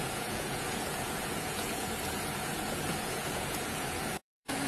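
Vegetables and stock simmering in a pot on the stove: a steady hiss that cuts out for a moment near the end.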